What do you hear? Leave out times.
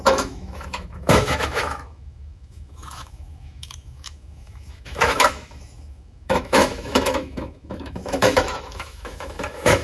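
Cleco pliers setting and releasing Cleco temporary fasteners in the drilled rivet holes of an aluminum rudder skin: an irregular string of sharp metallic clicks and clinks as the sheet-metal part is handled.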